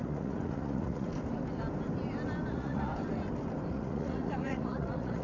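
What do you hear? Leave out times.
Steady engine and road rumble heard from inside a moving vehicle, with wind rushing through the open window. Voices can be heard faintly over the noise.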